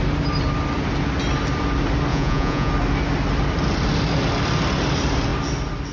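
Heavy construction machinery running on a building site: a steady mechanical rumble with a hum, and a faint beep repeating about once a second. The sound cuts off abruptly near the end.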